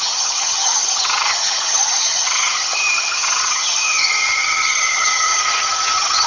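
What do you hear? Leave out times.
Woodland nature ambience: several birds calling.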